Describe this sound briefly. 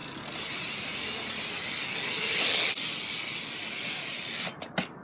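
BMX bike riding on a concrete pyramid.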